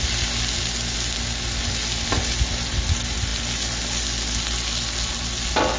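Tri-tip steaks frying in ghee on a hot Blackstone steel griddle, a steady sizzle. Near the end comes a quick double clank of a metal spatula being picked up off the griddle.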